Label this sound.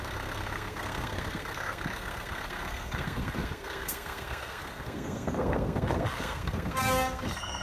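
truck horn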